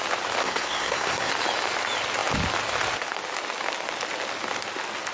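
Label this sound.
rain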